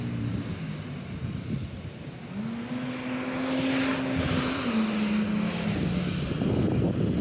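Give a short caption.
A car passing on the street: a steady engine hum that drops in pitch as it goes by and fades out.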